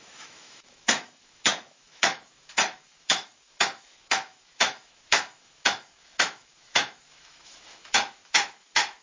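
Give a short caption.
Hammer blows on an upright hydraulic cylinder's piston rod, driving the gland down into the cylinder barrel.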